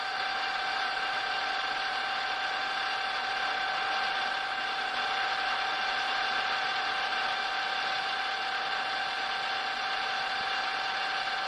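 Colchester lathe fitted with a hydraulic profiling attachment, running while it copy-turns a stepped metal shaft: a steady machine whine with a constant high tone, unchanging throughout.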